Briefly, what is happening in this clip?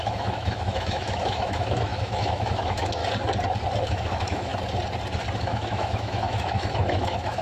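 Fishing boat's inboard engine running steadily, an even low drone.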